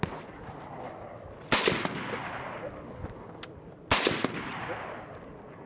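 Suppressed TRIARC Systems short-barreled AR-15 in 5.56 firing two single shots about two and a half seconds apart, each report trailing off in an echo that fades over a second or so.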